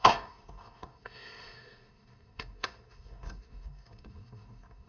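Handling noise from a plastic enclosure and its QR code module being shifted about: scattered light clicks and taps, a sharp click just after the start, a brief rub about a second in, and two more clicks near the middle.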